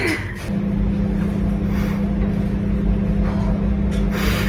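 A steady low mechanical hum, a single constant tone over a low rumble, that starts about half a second in and holds unchanged.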